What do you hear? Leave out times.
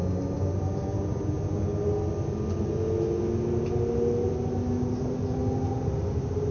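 SNCF Z 20500-series (Z 2N) double-deck electric train's traction and auxiliary equipment humming and whining, with several tones drifting slowly up and down in pitch over a low rumble.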